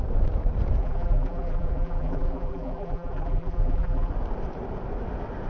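Steady wind rumble on a helmet-mounted camera's microphone as a bicycle rides along a road, with traffic noise underneath.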